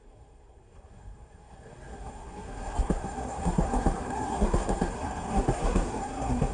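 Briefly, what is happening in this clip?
Electric multiple unit passing through a station at speed without stopping.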